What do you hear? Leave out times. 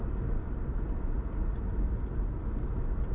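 Car driving on city roads: a steady low rumble of tyre, road and engine noise, with faint ticks and clicks here and there.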